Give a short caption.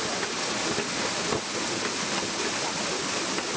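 Loud, steady rush of water through a traditional Nepali water mill (ghatta), spilling out from beneath the mill house where it turns the millstone. A few faint ticks show over the rush.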